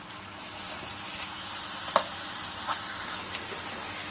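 Minced chicken sizzling softly on a low flame in a non-stick frying pan, cooking in the water it has released, while a spatula stirs it; a few light clicks of the spatula on the pan, the sharpest about two seconds in.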